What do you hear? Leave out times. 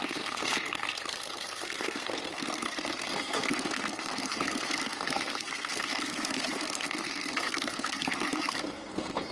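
Water pouring and splashing into a steel bowl as hands wash leafy greens in it. It turns quieter after a sudden change late on.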